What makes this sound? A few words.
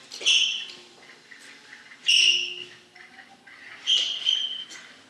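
squeak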